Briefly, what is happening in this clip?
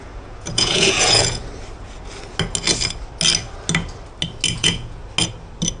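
Steel brick jointing tool scraping along wet mortar joints in face brickwork, tooling the joints neat. It goes in short, irregular strokes.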